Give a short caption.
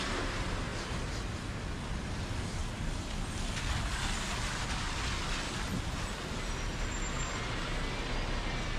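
Traffic on a rain-soaked city street: buses and cars passing, with their engines rumbling and their tyres hissing on the wet road.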